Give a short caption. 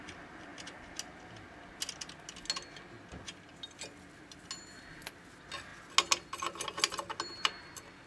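Small metal clicks and clinks, scattered and irregular.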